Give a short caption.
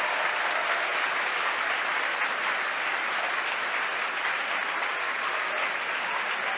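Crowd applauding, slowly dying away.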